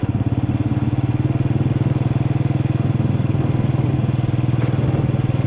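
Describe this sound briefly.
Motorcycle engine running under way.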